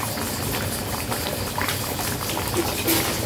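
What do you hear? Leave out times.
Rendang gravy simmering in a wok, bubbling and crackling steadily.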